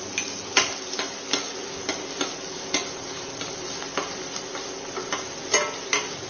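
Spatula stirring onion and green chillies in a kadhai, tapping and scraping against the pan in irregular clicks, one or two a second.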